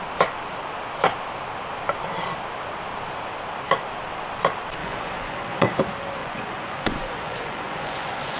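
A kitchen knife chopping on a wooden cutting board: single sharp knocks at uneven intervals, six in all, two of them close together about five and a half seconds in, then a brief softer clatter just after.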